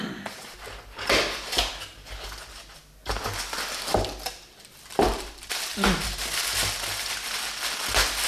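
Unpacking a small cardboard box: cardboard flaps and a plastic-bagged item being handled, the plastic crinkling throughout, with about five sharp knocks and taps as the box and its contents are moved.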